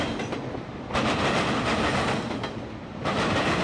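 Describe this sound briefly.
Autorack freight cars of a CSX train rolling past close by, steel wheels clattering on the rails.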